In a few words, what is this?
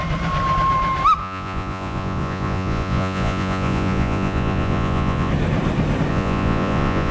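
steam whistle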